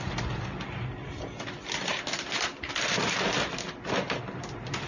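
Gift wrapping paper being torn and crumpled by hand: a run of crackling rips and rustles, loudest and densest about three seconds in.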